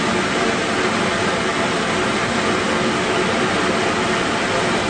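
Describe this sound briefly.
Steady, loud hiss of steam from a Walt Disney World Railroad steam locomotive, with a faint even hum under it and no chuffing.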